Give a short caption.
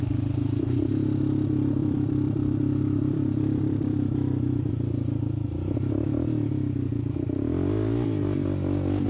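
Honda Recon 250 utility ATV engine running under steady throttle.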